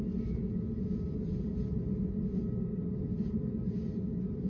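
Airliner cabin noise on the ground before takeoff: the engines' steady hum with an even low rumble, holding level throughout.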